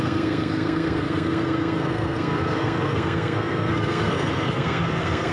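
Busy road traffic: truck and motorcycle engines running steadily, with a constant engine hum.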